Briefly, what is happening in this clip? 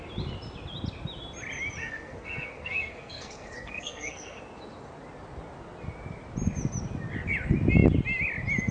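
Woodland birdsong: a Eurasian blackbird and other songbirds singing in short, high phrases throughout.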